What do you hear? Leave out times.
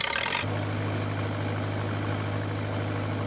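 Lincoln SA-200 Pipeliner engine-driven welder being started: a few loud rough bursts.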